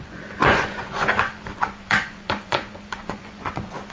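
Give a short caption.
Plastic case of a mains surge protector strip being pressed shut and handled: a string of separate sharp clicks and knocks.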